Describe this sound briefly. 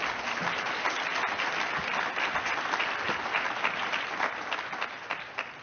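Audience applauding.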